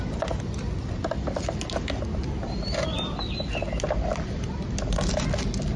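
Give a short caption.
Clear plastic wrap crinkling and crackling as it is snipped with small scissors and peeled off a skateboard truck, with a few sharp snaps. Birds chirp briefly a couple of times in the background.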